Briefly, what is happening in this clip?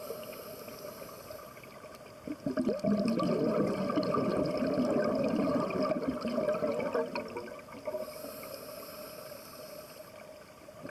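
Scuba diver breathing through a regulator underwater.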